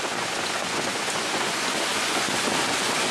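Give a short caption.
Steady hiss of water, rising slowly in level, with faint scattered ticks.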